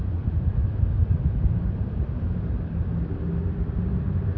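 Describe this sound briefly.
Cars running and driving through a parking lot over a steady low rumble.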